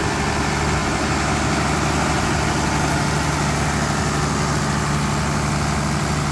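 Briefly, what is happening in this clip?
Six-cylinder Tata diesel engine of a 62 kVA generator set running steadily, just after starting.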